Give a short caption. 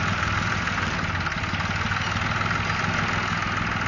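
Westland Lysander's nine-cylinder Bristol Mercury radial engine running steadily at low power.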